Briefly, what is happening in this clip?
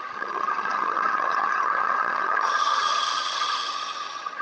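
Scuba diver breathing through a regulator underwater.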